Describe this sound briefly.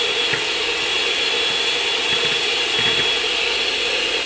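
Clikon electric hand mixer running steadily with a high whine, its twin beaters whipping milk and cream in a plastic bowl.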